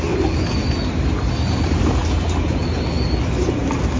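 A flock of racing pigeons cooing and flapping their wings over a steady low hum, with three short, thin, high whistles about a second apart.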